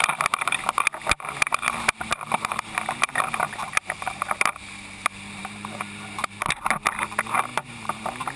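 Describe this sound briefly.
Jet ski engine running under way, its pitch rising and falling with the throttle, under a dense rush of wind and water spray spattering against the craft-mounted camera.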